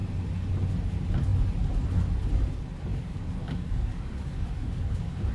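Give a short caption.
Car driving: a steady low rumble of engine and road noise.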